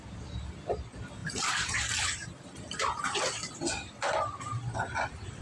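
Dishes being washed by hand: water splashing and scrubbing, with plates and bowls knocking against each other now and then, the sharpest clink about three and a half seconds in.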